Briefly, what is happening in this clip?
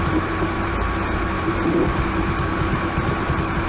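Steady background hiss with a constant low hum and a thin unchanging whine above it; nothing starts, stops or changes.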